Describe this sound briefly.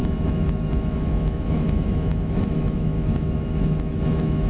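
Inside the cabin of a Boeing 737-400 on takeoff: its CFM56 jet engines run at takeoff thrust over a heavy rumble from the runway.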